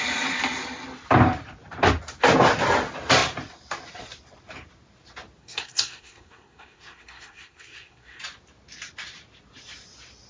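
A steady small-motor hum fades out within the first second. Then comes a burst of loud clattering knocks, followed by scattered small clicks and taps of things being handled.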